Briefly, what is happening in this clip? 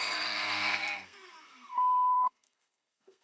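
Electric power tool running with a steady motor hum and a harsh abrasive hiss, used in cleaning rust off an old wrench.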